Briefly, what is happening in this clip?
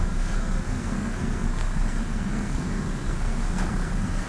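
Steady low hum and hiss of a quiet classroom's room tone, with a few faint clicks.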